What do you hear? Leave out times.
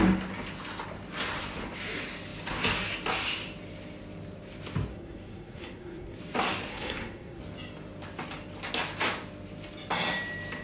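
Cling film being pulled off its roll in a cardboard box and wrapped around a ball of dough: rustling and crinkling of the plastic, broken by several sharp knocks and clacks.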